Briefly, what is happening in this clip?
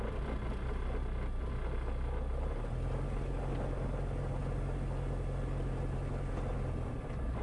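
Diamond DA-20's piston engine and propeller running steadily as the light aircraft rolls along the runway after landing, heard from the cockpit as a loud, even drone.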